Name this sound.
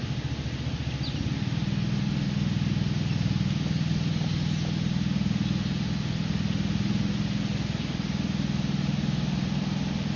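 motor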